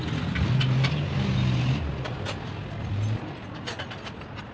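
Low rumble of another vehicle's engine, loudest in the first two seconds and fading after about three and a half seconds, with a few light metallic clicks and taps from hand work on the opened engine front.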